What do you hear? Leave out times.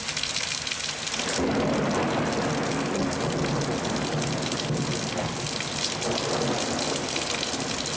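Heavy rain pouring steadily on a city during a thunderstorm, with rolling thunder.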